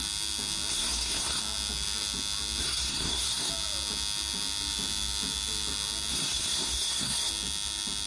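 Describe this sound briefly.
Electric tattoo machine buzzing steadily as the needle works ink into skin.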